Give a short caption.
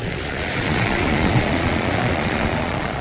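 Small ocean waves breaking and washing up a sandy beach.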